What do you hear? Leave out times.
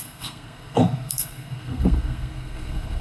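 Computer mouse clicks and keyboard keystrokes, quiet and irregular: scattered sharp clicks with a few soft low thuds between them.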